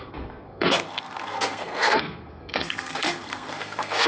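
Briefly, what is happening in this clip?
A fingerboard skated on a wooden table: its small wheels roll and scrape across the wood, with repeated sharp clacks as the board pops, flips and lands, and grinds along a metal rail.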